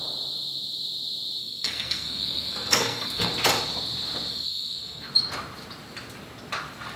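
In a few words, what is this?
insects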